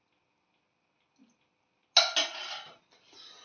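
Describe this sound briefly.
A person coughing.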